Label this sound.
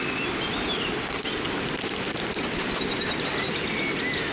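outdoor ambience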